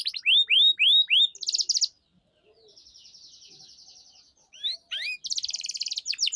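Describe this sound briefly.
Domestic canary singing.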